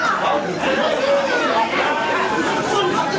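Crowd of football spectators talking and calling out at once: many overlapping voices, steady throughout.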